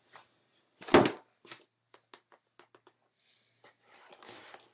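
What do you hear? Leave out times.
A cardboard makeup box being handled and lifted out of a fabric gift basket: light clicks and rustling.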